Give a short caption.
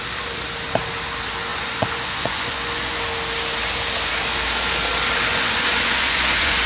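N-scale model trains running on a layout's track.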